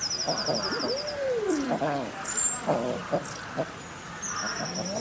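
Common eider drake cooing: a drawn-out call that rises and then falls, about a second long, heard once about half a second in and again starting near the end. Short lower calls and thin high chirps sound in between.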